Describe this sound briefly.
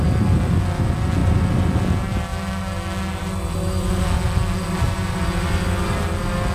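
Quadcopter's electric motors and propellers whining, heard up close from the onboard camera; the pitch shifts with throttle a few times.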